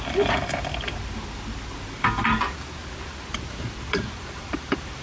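A handful of sharp clicks and clinks in the second half, the loudest about two seconds in with a brief ring, over a faint low rumble.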